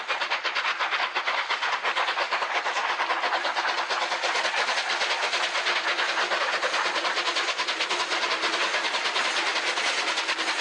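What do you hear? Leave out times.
Steam locomotive 34028 Eddystone, a rebuilt Bulleid West Country Pacific, passing with a train of coaches: a fast, continuous stream of exhaust beats mixed with the clatter of wheels over the rail joints, loud and steady.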